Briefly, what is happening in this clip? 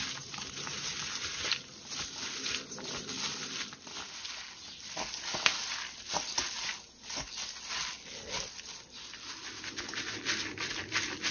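Sweet potato stem kimchi being mixed by hand in a stainless steel bowl: a plastic glove crinkling, with wet stems squishing and small irregular clinks and knocks against the bowl.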